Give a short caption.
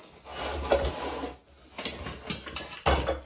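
A handheld power tool, such as a cordless drill, runs in two short bursts.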